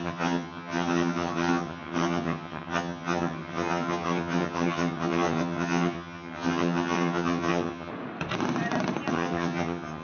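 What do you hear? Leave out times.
Aerial fireworks display: a rapid, near-continuous barrage of shell bursts and crackling, coming in clusters with short lulls between them.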